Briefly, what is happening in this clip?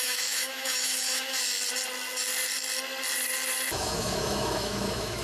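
Small bench belt sander grinding a flux-core weld bead flush on a steel bicycle frame tube, the grinding swelling and easing as the tube is worked against the belt.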